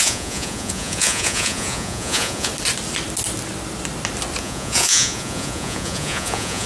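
Scattered sharp plastic and metal clicks as a wireless bike-light remote's handlebar clamp and a folding multi-tool are handled. The loudest click comes near five seconds in.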